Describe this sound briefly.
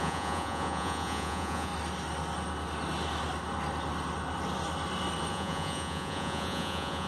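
Freight train of boxcars rolling steadily past, a continuous rumble of steel wheels on the rails.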